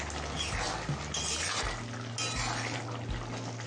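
Flat spatula stirring a thick curry in a metal kadai, with several scrapes of the spatula against the pan, over a steady low hum.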